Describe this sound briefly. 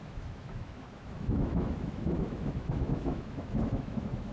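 Thunder over steady rain. A low rumble builds.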